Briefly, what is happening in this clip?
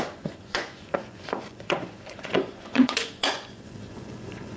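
Thin plastic water bottles crackling and clicking as they are gripped and drunk from.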